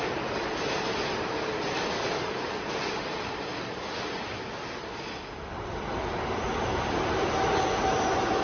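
New York City subway R160 trains on the express track: the rumble and clatter of one passing train fade through the first half. Then a second train arrives and runs past, louder, with a steady whine from about seven seconds in.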